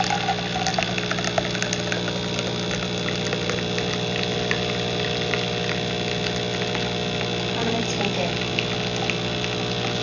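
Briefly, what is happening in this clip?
Coffee machine pumping a thin stream of hot coffee into a mug: a steady pump hum with hissing and small sputtering clicks.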